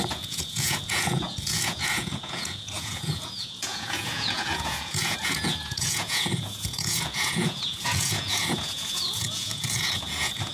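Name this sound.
chicken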